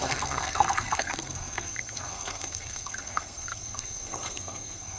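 Water splashing and sloshing against the side of an aluminium boat as a peacock bass held in the river is let go and kicks away, loudest in the first second or so, then settling into small trickles and drips.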